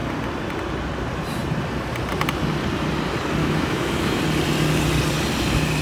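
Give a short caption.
Steady road and wind noise from riding along a road.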